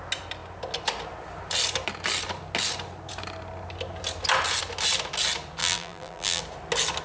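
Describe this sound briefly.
Ratchet socket wrench clicking in quick runs with short pauses between them as housing bolts are cranked in a little at a time. A faint low hum runs underneath.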